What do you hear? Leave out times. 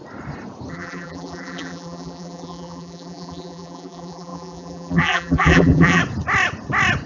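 Carrion crows cawing. A few faint caws.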